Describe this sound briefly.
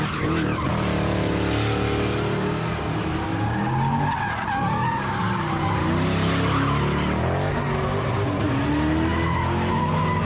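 A car's engine held at high revs, its pitch rising and falling, while the tyres squeal and skid continuously as the car slides in circles at a sideshow.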